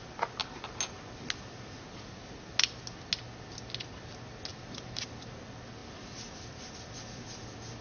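Small sharp clicks and taps from handling a small metal-capped perfume sample spray vial as it is uncapped and its pump is worked over the wrist, the loudest a double click about two and a half seconds in. Near the end, soft sniffing as the scent is smelled.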